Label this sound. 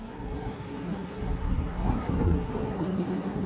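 ocean waves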